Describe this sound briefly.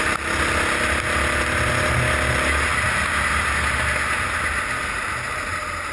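Go-kart engine heard on board at full throttle, its pitch climbing along the straights and falling away each time the throttle is lifted for a corner, several times over, under a steady hiss of wind and wet track.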